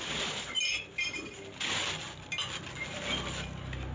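Plates and cutlery clinking during a meal: a few short, light clinks.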